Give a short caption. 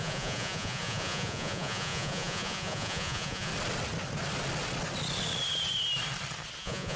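A 224-shot firework compound cake firing continuously in a dense, rapid string of shots and bursts.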